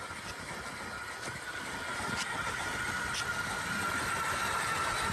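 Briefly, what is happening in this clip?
Power ice auger boring a hole through lake ice: a steady motor whine over the grinding of the spiral blade chewing through ice, growing louder as the blade goes deeper, its whine sagging slightly in pitch.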